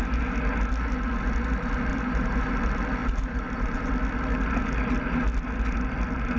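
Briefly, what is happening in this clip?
Steady rush of wind buffeting a handlebar-mounted action camera's microphone on a moving road bike, a loud low rumble mixed with tyre noise from the road.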